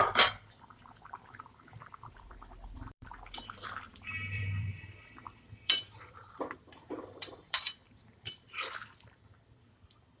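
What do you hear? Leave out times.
A spatula knocking and scraping against a pan as paneer cubes and boiled potato pieces are stirred into a thick yogurt gravy, with a wet squelch of the sauce. Sharp clinks come a dozen or so times at uneven intervals.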